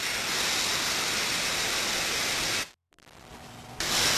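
Compressed air hissing from a small hose blown into the passages of a Rochester carburetor body to leak-test its well plugs. Two blasts: one about three seconds long, a short break, then a second starting near the end.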